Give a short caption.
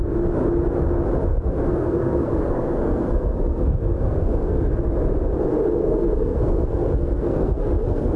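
Twin-engine widebody airliner's turbofan engines at takeoff thrust, heard from behind as the jet accelerates down the runway: a loud, steady rumbling noise.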